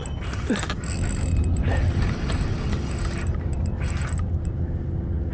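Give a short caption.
Daiwa Luvias LT spinning reel being cranked, its gears turning steadily as a hooked fish is fought, over a steady low rumble.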